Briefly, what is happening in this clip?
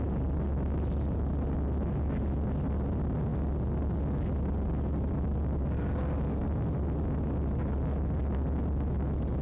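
Airbus A319 cabin noise in the climb after takeoff: the jet engines and rushing air make a steady, heavy rumble. It is distorted by an overloaded microphone.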